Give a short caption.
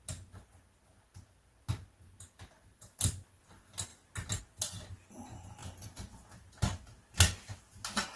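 Irregular light clicks and taps as cable connectors are pushed by hand onto an Apple II floppy drive's logic board.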